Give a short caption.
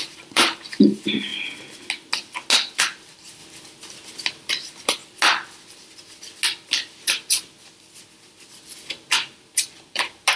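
Tarot deck being shuffled by hand.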